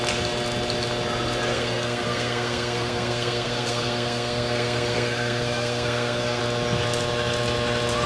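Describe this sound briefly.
A steady electrical hum, with faint hoofbeats of a horse loping on soft arena dirt.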